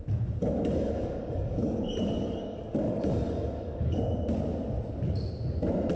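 Racketball rally: the hollow rubber ball is struck by rackets and bounces off the walls and floor in a quick run of sharp hits, echoing in the enclosed court. Short squeaks from shoes on the wooden floor come a few times in between.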